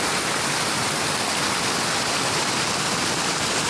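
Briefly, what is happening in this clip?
Waterfall.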